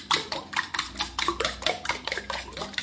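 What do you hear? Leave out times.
A fork beating raw eggs in a stainless steel bowl.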